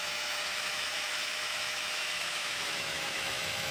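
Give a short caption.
Handheld angle grinder cutting through a steel ejector pin held in a bench vise.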